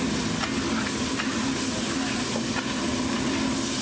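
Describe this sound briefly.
Green egg mixture sizzling on a large flat metal griddle while a metal spatula scrapes and spreads it across the hot surface, with a steady low hum underneath.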